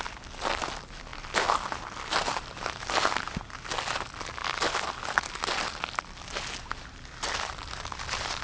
Soundscapes > Nature
Footsteps Gravel some wind
wind, field-recording, Footsteps, Australia, nature, bush, Gravel